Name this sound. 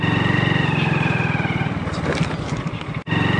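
vehicle engine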